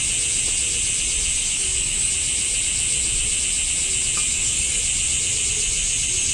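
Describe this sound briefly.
Cicadas singing in a dense, steady, high-pitched summer chorus, its pitch shifting slightly now and then.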